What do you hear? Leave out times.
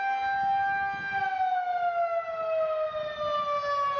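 Federal Signal 2001-130 rotating outdoor warning siren sounding the attack signal.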